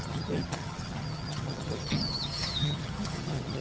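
A bird singing: short whistled, warbling phrases that swoop quickly up and down, repeated several times, the longest run about two seconds in.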